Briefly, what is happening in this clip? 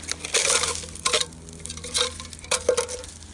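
Dry leaf litter rustling and crunching as it is pushed around.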